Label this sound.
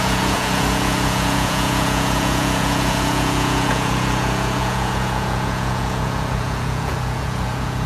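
pressure washer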